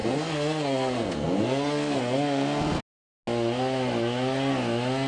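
Two-stroke chainsaw cutting tree branches. Its engine pitch dips and recovers over and over as it bogs under the cut, then runs steadier. The sound cuts out completely for about half a second a little before halfway.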